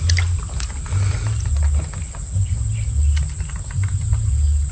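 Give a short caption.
Puppy breathing heavily in a slow, steady in-and-out rhythm, low-pitched and close up.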